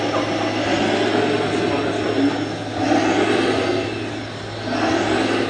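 Radio-controlled scale trucks and a model Volvo excavator running, their machine noise swelling and easing several times over a steady low hum, with voices in the background.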